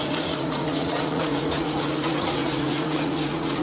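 Wire balloon whisk beating chocolate into an egg-yolk and sugar batter in a stainless steel bowl: rapid, even scraping strokes against the metal, over a steady low hum.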